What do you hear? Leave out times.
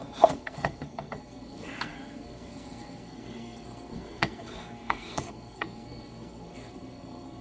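Kreg plunge saw being handled on its guide rail, not running: scattered clicks and knocks of its housing and fittings.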